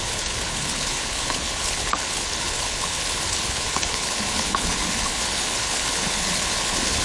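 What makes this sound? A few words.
rain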